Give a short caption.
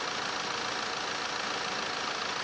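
A 2012 Ford Transit's 2.2-litre four-cylinder turbo-diesel engine idling steadily, heard close up in the open engine bay.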